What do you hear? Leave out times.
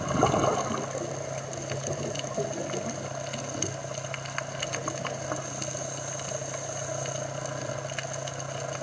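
Underwater recording on a coral reef.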